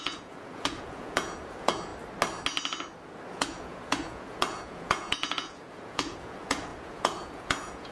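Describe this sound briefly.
Blacksmith's hand hammer striking a red-hot 1/4 by 1 inch mild steel bar on an anvil, forging a hinge strap.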